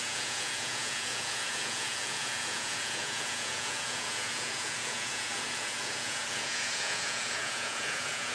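Canister vacuum cleaner running steadily, its suction drawing air through a homemade wooden air engine to drive it.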